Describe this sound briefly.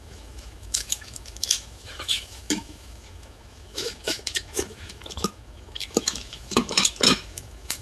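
Red snow crab shells being cracked and cut apart: irregular sharp cracks, snaps and crunches, some in quick clusters, with quiet gaps between.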